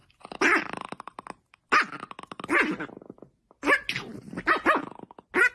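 A dog hidden under a fluffy blanket growling and barking in a string of short bursts while a hand pokes into the blanket.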